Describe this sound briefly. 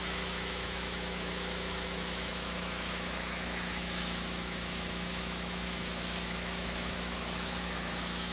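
Gas-powered pressure washer running steadily: its small engine's constant hum under the hiss of the high-pressure water jet spraying a pickup's hood.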